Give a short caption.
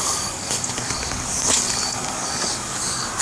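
Insects calling steadily and faintly: a continuous high buzz and a lower chirp that repeats at an even pace. Footsteps on a concrete sidewalk and scattered sharp clicks come through above them.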